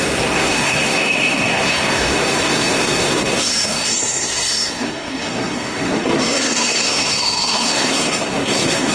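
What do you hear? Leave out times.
Freight cars of a passing mixed freight train (gondolas, flatcars, tank cars) rolling by on curved track, a steady loud rumble and clatter. Wheel flanges squeal on the curve, high whines that come and go several times.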